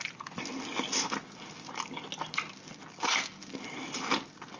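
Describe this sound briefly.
A person biting and chewing food close to the microphone: a scatter of small wet smacks and crunchy clicks.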